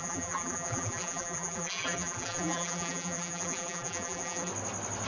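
A sharp click about one and a half seconds in and a fainter one half a second later as a bearing cap and rag are handled, over a steady high-pitched trill.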